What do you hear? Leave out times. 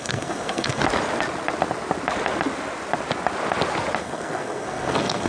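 Seawater lapping and splashing among shore rocks: a steady hiss with irregular sharp ticks and splashes.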